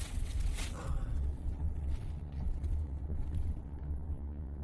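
Road and engine noise inside a moving vehicle's cabin: a steady low rumble, with a brief louder rush of hiss in the first second.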